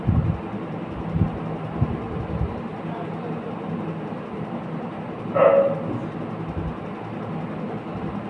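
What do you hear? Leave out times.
A dog barking a few times at intervals.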